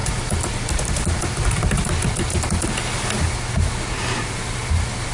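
Typing on a computer keyboard: a quick run of key clicks for about three and a half seconds, then a couple of lone clicks.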